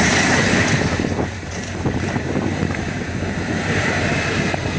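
Boat hull being broken up by a Solmec excavator's grapple: continuous noisy crunching and rushing of wreckage over the machine's steady engine hum. It dips briefly about one and a half seconds in, then goes on.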